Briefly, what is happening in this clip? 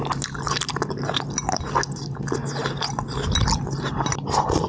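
Close-miked ASMR sounds: a dense, irregular run of scraping, crackling and tapping.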